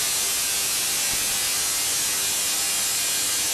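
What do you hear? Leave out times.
Tesla coil firing.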